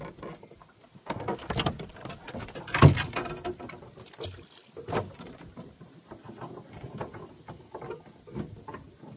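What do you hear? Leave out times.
Irregular knocks, bumps and clatter of handling in a small fishing boat.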